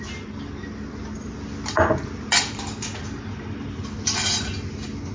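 Kitchen utensil and pot sounds as ingredients go into a Dutch oven: one sharp knock against the pot a little over one and a half seconds in, then short bursts of scraping and rustling. A steady low hum runs underneath.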